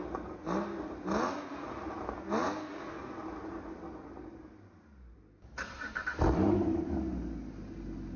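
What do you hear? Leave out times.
Porsche Cayman GT4 (981) 3.8-litre flat-six free-revved in a string of sharp throttle blips, each rising in pitch and dropping back to idle. The first part is heard through the stock exhaust with its valves closed.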